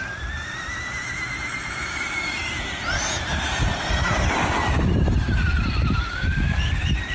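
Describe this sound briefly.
Electric RC monster trucks driving on asphalt, their motors whining in a high tone that rises and falls with the throttle.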